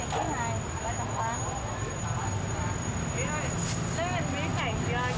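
Voices talking in the background over a steady low traffic rumble, with a few sharp knocks.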